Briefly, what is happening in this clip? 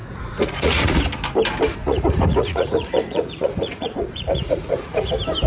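Aseel chickens clucking in a quick run of short notes, with thin high chirping notes over them.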